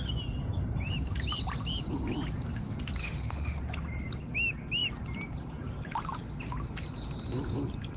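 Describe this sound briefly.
Small songbirds chirping and singing outdoors, with short repeated chirps and quick trills throughout.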